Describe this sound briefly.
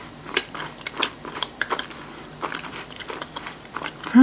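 Close-miked eating of yakgwa honey cookie topped with vanilla ice cream: chewing and biting with many small mouth clicks. Three short hummed 'mm' sounds of enjoyment come through.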